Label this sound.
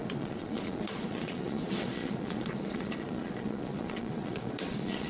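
snap fastener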